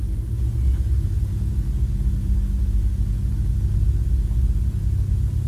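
A low, steady rumble with a faint hum.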